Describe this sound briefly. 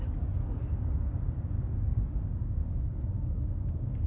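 Steady low rumble of road and engine noise inside a moving car's cabin, with faint rustles now and then.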